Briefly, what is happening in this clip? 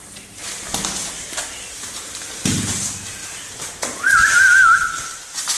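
A person whistling two notes.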